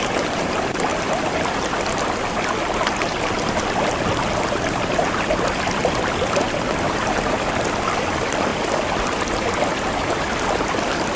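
Steady rain splashing: an even hiss scattered with many small drop ticks.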